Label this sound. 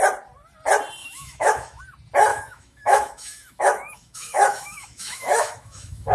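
dog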